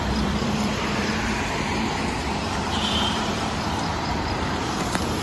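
Light road traffic on the street below: a steady hum of passing vehicles' engines and tyres.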